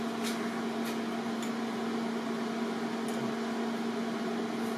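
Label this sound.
welder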